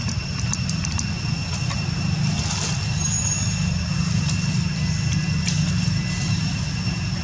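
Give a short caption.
Outdoor background: a steady low rumble with a faint, steady high-pitched whine over it and a few light, sharp clicks.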